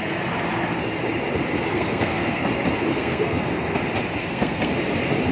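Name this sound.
train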